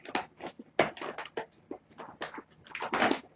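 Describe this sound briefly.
A kitten eating close to the microphone: a dense, irregular run of clicking, crackling chews with a few longer rustles.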